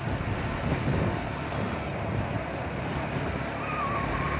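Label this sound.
motorcycle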